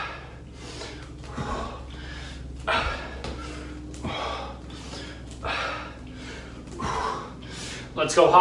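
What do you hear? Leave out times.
A man breathing hard during fast side-to-side ice-skater bounds.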